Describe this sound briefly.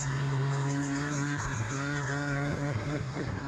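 Off-road race vehicle's engine running under power as it comes up a gravel forest road.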